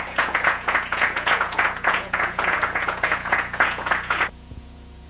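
Small audience clapping, quick distinct claps that cut off suddenly about four seconds in, leaving a low steady electrical hum and hiss.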